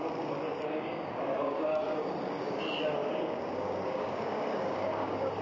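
Indistinct speech in a room, over a steady background noise.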